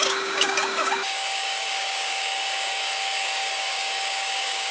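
12 V in-line bilge air blower running steadily: an even rushing hiss with a steady hum tone that steps abruptly to a higher pitch about a second in. A few small clicks and rattles in the first second.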